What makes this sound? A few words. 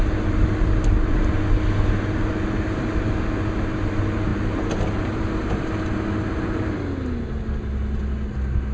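engine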